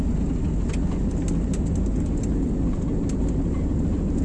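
Jet airliner on its takeoff roll heard from inside the cabin: a loud, steady engine roar and runway rumble at takeoff power, with a few sharp clicks and knocks scattered through it.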